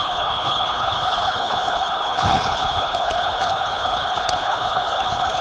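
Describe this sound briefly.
RadioShack handheld CB radio on channel 34 giving out a steady static hiss through its small speaker, with no station answering the call.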